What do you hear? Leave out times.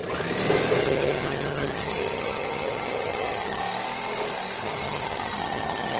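Corded jigsaw cutting a headlight opening in a golf cart's front body panel.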